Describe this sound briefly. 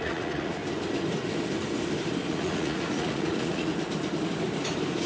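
ALCo RS32 diesel locomotive with its V12 251 engine running as it moves slowly pulling covered hopper cars, a steady rumble with a few clicks from the wheels.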